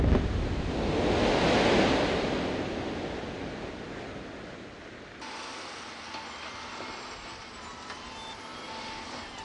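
Rock blasting on a mountaintop: a sharp explosion at the start, then a long rumble that fades over about five seconds. From about five seconds in, quieter steady diesel engine noise from a Volvo BM L120 wheel loader working rock.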